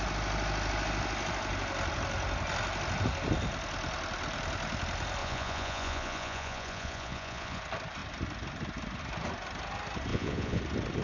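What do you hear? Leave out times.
Massey Ferguson 385's 85 hp four-cylinder diesel engine running steadily under load, driving a wheat straw chopper through its PTO shaft.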